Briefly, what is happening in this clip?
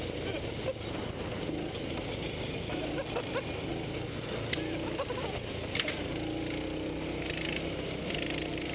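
Go-kart's small engine running hard, heard onboard over a steady low rumble.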